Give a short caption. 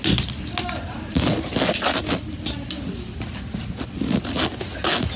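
Plastic Hot Wheels track pieces being handled and fitted together.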